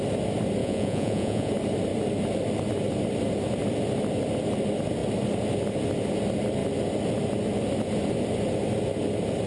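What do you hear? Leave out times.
Robin DR400 light aircraft's piston engine and propeller running steadily in flight, a loud, even drone heard from inside the cockpit.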